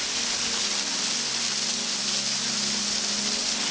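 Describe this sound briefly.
Small waterfall splashing down a rock face: a steady, even rush of falling water.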